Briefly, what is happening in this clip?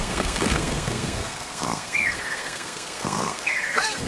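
Storm sound.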